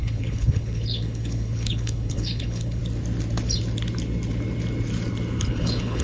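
Kitten licking a lickable cat treat from a squeeze tube: many small, faint wet clicks and smacks. A few short high chirps sound in the background.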